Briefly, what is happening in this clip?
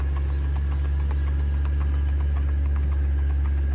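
Steady low drone of a vehicle engine running slowly at a walking pace, with faint quick clicks of a gaited horse's shod hooves on pavement under it.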